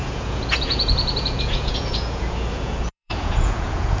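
Wild birds singing: a short trill of rapid, evenly repeated high notes about a second in, with a few other faint chirps over low outdoor background hiss. The sound drops out completely for an instant about three seconds in.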